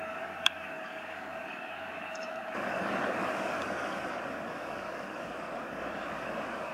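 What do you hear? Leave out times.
A ship's engine hums steadily in the distance.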